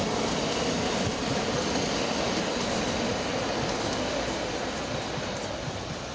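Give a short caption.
A freight train of container wagons rolling past with steady wheel-on-rail noise that slowly fades.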